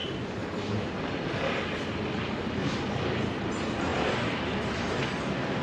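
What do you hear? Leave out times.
Outdoor street ambience.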